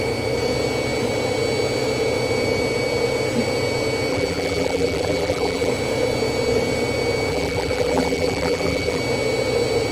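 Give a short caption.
Steady machine hum with a few faint, thin high-pitched whining tones over it, unchanging.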